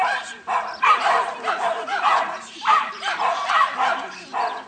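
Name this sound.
dog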